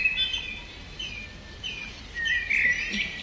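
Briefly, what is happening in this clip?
Birds singing.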